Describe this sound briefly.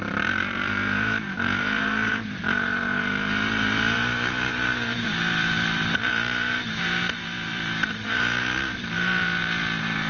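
Single-cylinder four-stroke engine of a Yamaha sport quad under way, its revs climbing and falling repeatedly as the rider opens and closes the throttle.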